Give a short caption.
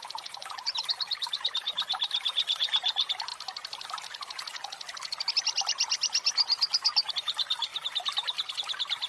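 Fighter lovebird giving its long, fast chattering trill (ngekek panjang), high-pitched and evenly pulsed, in long runs with short breaks. A few short sharp chirps come just before the first run. A steady trickle of running water goes on underneath.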